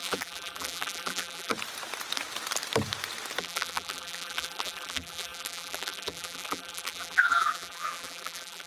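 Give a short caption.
Steady rain falling on fallen leaves, a dense patter of many small drops with scattered louder drips.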